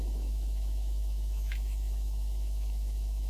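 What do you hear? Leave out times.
Steady low electrical mains hum with a faint background hiss, picked up on the narrator's microphone line.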